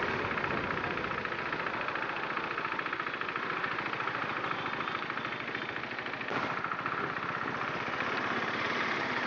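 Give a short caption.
Motorcycle engine and road noise while riding, with a steady high whine.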